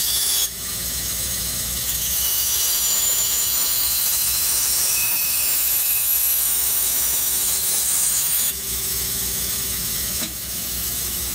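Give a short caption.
Bandsaw running steadily while it cuts a duck decoy head out of a wooden block.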